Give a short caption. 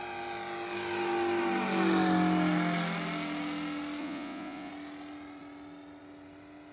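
Radio-controlled model Stearman biplane's fuel-burning engine and propeller in a flyby.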